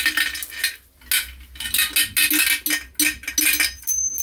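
Light metallic clinks and rattles, a dozen or so in quick irregular succession, from a kerosene burner's metal fuel tank and its feed tube being handled and worked apart.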